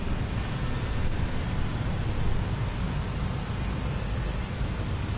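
Insects trilling steadily at a high pitch outdoors, under a loud, uneven low rumble of wind on the microphone that eases off about halfway through.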